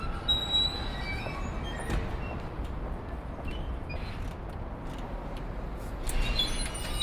Brussels, Palais de Justice / Courthouse.